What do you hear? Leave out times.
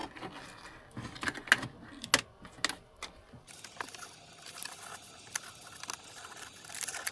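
Small clicks and rattles of plastic connectors and the wiring harness being handled and worked into a car door.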